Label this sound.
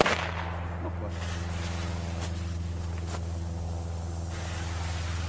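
firecracker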